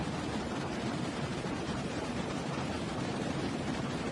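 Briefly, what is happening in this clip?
Waterfall and small cascades rushing over rocks: a steady, unbroken hiss of falling water.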